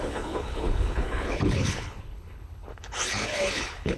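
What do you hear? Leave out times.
Arrma Notorious 6S RC truck running over rough, hard dirt: motor and tyre noise swell and fade as it accelerates and backs off, with several sharp knocks from landings and hits on the clods.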